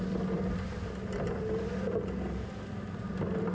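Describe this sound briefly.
Tractor engine and a tow-behind lime spreader running steadily while spreading lime, a constant drone at one even pitch.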